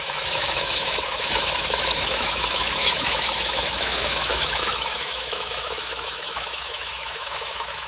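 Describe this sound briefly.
Steady trickle of running water, like a small stream.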